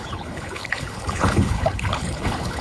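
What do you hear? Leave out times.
Kayak being paddled along calm water: irregular splashing from the paddle strokes and water lapping at the plastic hull.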